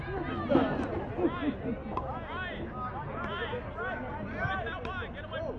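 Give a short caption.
Indistinct chatter of many overlapping voices at a soccer game, people talking and calling out, with a few short knocks scattered through.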